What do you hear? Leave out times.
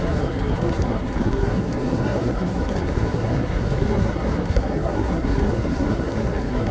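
Steady, loud wind noise buffeting a handlebar-mounted camera's microphone as a road bike descends at speed, with a faint steady whine underneath.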